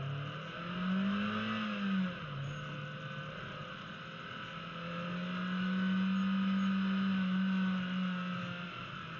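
A 2002 Mazda Miata's four-cylinder engine, heard from inside the cabin, revving up under hard acceleration. It eases off a little past one and a half seconds in, then climbs again and holds high revs for a few seconds before dropping near the end. A steady hiss of tyres on wet pavement runs underneath.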